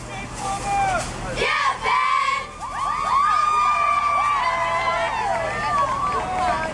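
Cheerleading squad yelling and cheering together, a few scattered calls at first, then many high voices overlapping from about two and a half seconds in.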